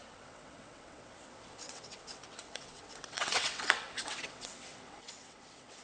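Marker pen writing on a whiteboard: a faint run of short rubbing strokes starting about one and a half seconds in, loudest around the middle.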